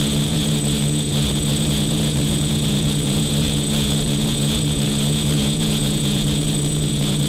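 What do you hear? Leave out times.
DJI F450 quadcopter's electric motors and propellers in flight, picked up right beside the props by a camera fixed to the frame. It is a loud, steady buzzing hum with a high whine above it.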